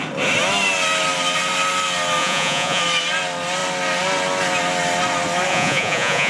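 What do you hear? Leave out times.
An engine running at high speed.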